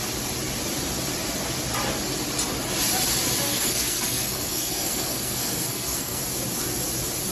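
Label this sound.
griddle sizzle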